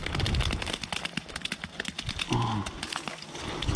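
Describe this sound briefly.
Close, crackly handling noise: hands working a landing net and a small fish in dry grass and earth, a rapid irregular string of clicks, scrapes and rustles.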